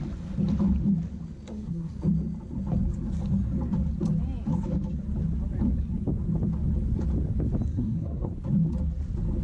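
Boat on open water: a steady low noise of wind and waves against the hull, swelling and easing, with scattered small clicks and knocks.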